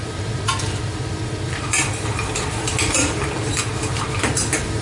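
Long metal tongs clinking and scraping against a stainless steel saucepan as seafood is turned in it: a single click about half a second in, then a run of clinks through the last three seconds, over a steady low hum.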